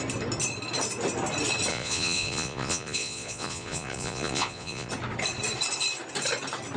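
Rings clinking and clattering on rows of green glass bottles at a ring toss game, many sharp hits in quick succession, over a steady low hum.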